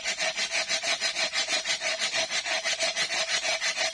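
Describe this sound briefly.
Hand saw cutting through a log in quick back-and-forth strokes with a steady ringing note.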